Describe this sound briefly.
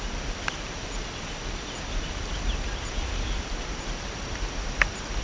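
Wind buffeting the microphone as a low, uneven rumble, with a few faint, short high ticks scattered through.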